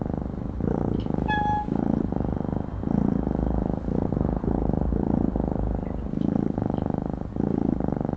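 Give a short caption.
A domestic cat purring steadily.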